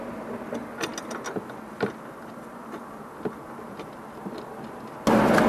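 Scattered light plastic clicks and taps from a car's plastic glovebox being handled and fitted back under the dashboard. About five seconds in, a steady, louder rushing noise starts abruptly.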